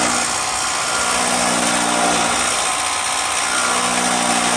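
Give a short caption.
Electric chaff cutters running and chopping hand-fed bundles of straw.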